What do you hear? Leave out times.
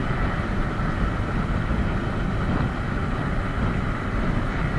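Motorcycle running steadily while riding along a road, its engine noise mixed with steady wind rush on the action-camera microphone.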